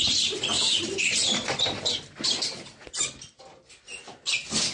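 A rat squealing over and over in high, shrill bursts while a puppy grapples with it, with short scuffling knocks against the concrete floor.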